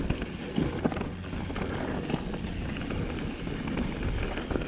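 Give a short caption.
Propain Tyee mountain bike descending a dirt and gravel downhill trail: tyres rolling over the rough ground while the chain and frame rattle continuously over the bumps, with wind rumbling on the bike-mounted microphone.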